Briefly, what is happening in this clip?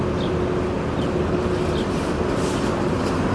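Steady low rumbling background noise.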